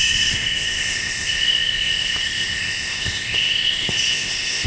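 Forest insects calling steadily, with a high repeating call about every second and a half. Near the end, a few footsteps thud on the dirt path, the last one loudest.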